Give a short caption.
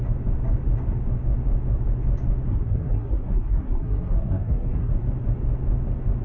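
Steady low background rumble with a faint hiss, broken by a few faint ticks.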